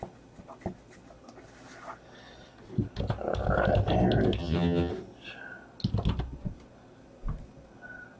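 Scattered light clicks and taps, like typing on a computer keyboard, with a louder jumble of handling noise about three to five seconds in.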